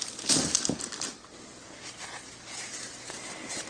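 Crinkling of a bias-tape package's plastic wrapping as it is opened, in the first second and a half, followed by faint rustles as the tape is unwound.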